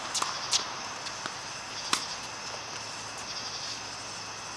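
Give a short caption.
Insects chirring steadily in pulsing high-pitched bands.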